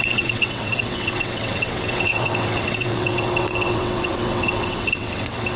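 Small bell on a hunting dog's collar tinkling in quick, irregular jingles as the dog moves through brush, over a faint steady hum.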